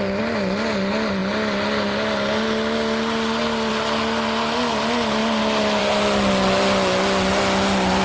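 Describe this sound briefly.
Turbocharged diesel engine of a Dodge Ram pickup at full throttle, pulling a weight sled down the track.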